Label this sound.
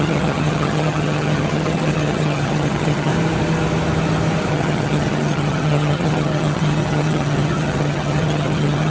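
combine harvester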